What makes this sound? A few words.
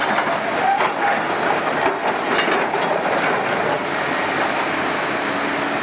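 excavator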